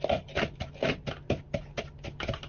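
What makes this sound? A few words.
kitchen utensil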